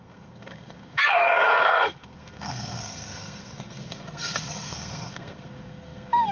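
A young child imitating a dog: a short high yip, then a loud, rough growling bark lasting under a second, about one and a half seconds in. Near the end come short falling whiny cries.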